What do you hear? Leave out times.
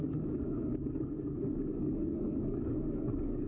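Ultra4 race car's engine running steadily as the car drives a rough dirt trail, a loud continuous drone picked up by a camera mounted on the car's front.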